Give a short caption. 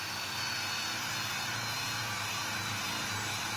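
Steady loud roar of heavy industrial machinery with a low hum.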